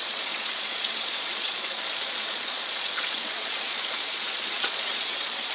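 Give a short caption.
A chorus of insects trilling, high-pitched and pulsing, over a steady rush of flowing water.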